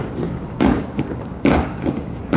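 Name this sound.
marching footsteps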